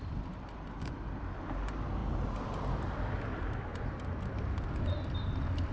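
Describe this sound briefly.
Steady outdoor road and traffic noise.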